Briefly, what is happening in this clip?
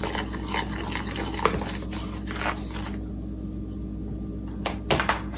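Wire whisk stirring dry flour mix in a plastic container: soft, busy scratching and scraping with light ticks of the wires against the sides.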